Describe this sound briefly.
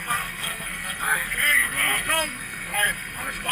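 Voices of several people calling out.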